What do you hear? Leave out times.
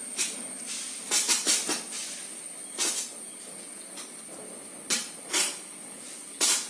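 Crinkling and crackling of a thin plastic grafting strip as it is stretched and wound tight around a grafted mango seedling stem, in irregular sharp bursts. A steady high insect hiss runs underneath.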